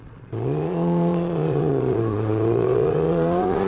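A 2020 Yamaha R6 600 cc inline-four sport bike engine heard on board, coming in suddenly about half a second in. Its pitch dips to a low point about two seconds in, then climbs steadily as the bike accelerates.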